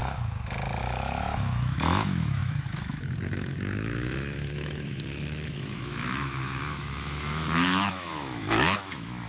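Dirt bike engines revving and running across a few short clips. The pitch rises and falls as the throttle is worked, with a sharp swoop down and back up about seven and a half seconds in.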